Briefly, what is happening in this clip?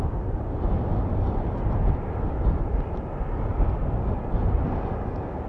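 Gusty wind rumbling on the microphone over the distant noise of a twin-engine wide-body jet airliner landing.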